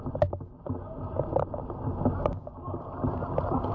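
Torrential rain heard through a rain-covered camera: a dense, muffled wash of water noise with many sharp, irregular taps of drops striking the camera.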